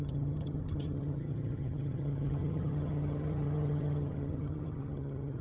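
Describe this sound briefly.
Corvette's V8 heard from inside the cabin while accelerating.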